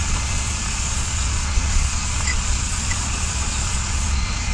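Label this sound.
hum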